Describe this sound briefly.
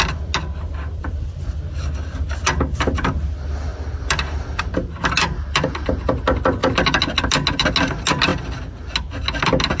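Irregular sharp metallic clicks and ticks from tools and hardware being worked at a car's battery connections and wiring.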